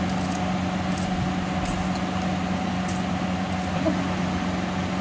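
Steady low hum with a few constant tones, unchanging throughout, and no distinct knocks or other events.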